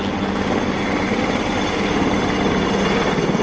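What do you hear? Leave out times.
Helicopter passing low overhead: steady rotor and engine noise that grows louder as it comes closer.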